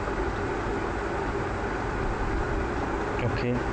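Steady low background hum and hiss. A single spoken 'okay' comes near the end.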